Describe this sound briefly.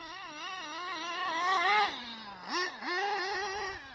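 Nitro RC buggy's small Dynamite .26 glow engine with a tuned pipe, revving up and down in quick throttle blips as it is driven, its pitch swinging constantly.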